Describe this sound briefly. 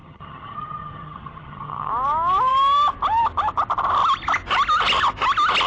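Punai (green pigeon) lure call.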